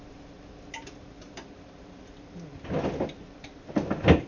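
Jars and containers clinking and clattering as they are moved about in an open refrigerator. There are a few light ticks at first, then louder clatters about three seconds in and again near the end, which are the loudest.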